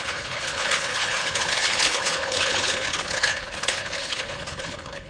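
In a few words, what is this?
car jack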